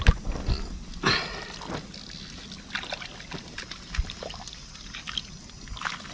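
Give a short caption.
Wet paddy mud and muddy water squelching and sloshing now and then as a crab hole is dug out by hand and spade.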